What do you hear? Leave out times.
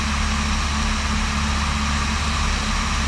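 Small propeller aircraft's piston engine droning steadily in flight, heard from on board.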